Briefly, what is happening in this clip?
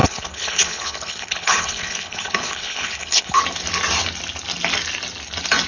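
Matar paneer gravy simmering and sizzling in a kadai as a spoon stirs it, with scattered light clicks of the spoon against the pan.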